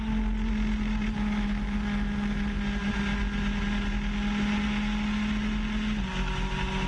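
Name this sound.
kart engine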